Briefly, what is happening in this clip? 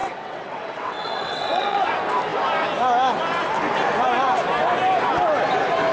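Wrestling shoes squeaking on the mat in many short, irregular squeals as two wrestlers scramble, over steady arena crowd noise and voices.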